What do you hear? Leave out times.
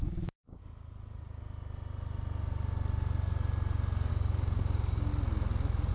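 Motorcycle engine running while riding, with a steady low drone.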